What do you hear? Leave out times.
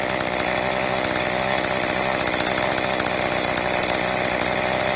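Echo CS-2511TES top-handle chainsaw's small two-stroke engine running steadily at about 3,700 to 3,900 rpm, the revs creeping up slightly as the carburettor mixture screw is turned toward its leanest setting.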